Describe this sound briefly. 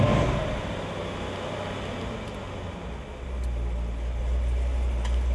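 2009 Corvette ZR1's LS9 supercharged 6.2-litre V8 starting: a brief crank.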